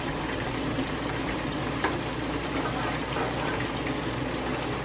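Chicken pieces deep-frying in a skillet of hot oil, a steady sizzle and bubble, while a slotted spoon stirs cream sauce in the pan beside it, with a light click about two seconds in.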